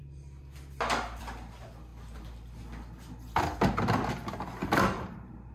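Plastic drip tray of a Jura S8 coffee machine being pulled out and pushed back in. There is a sudden scrape about half a second in, a longer stretch of sliding and knocking past the middle, and a sharp click near the end as the tray seats.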